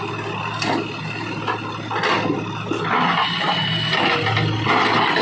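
JCB 3DX backhoe loader's diesel engine running steadily under hydraulic load, with several louder bursts of noise as the bucket empties and swings back into the pit to dig into the soil.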